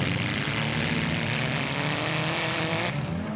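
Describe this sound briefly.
Four-cylinder demolition derby car engines revving up and down over and over, with a steady hiss of noise behind them.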